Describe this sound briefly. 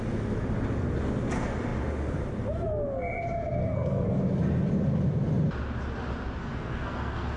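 Ice hockey rink sounds.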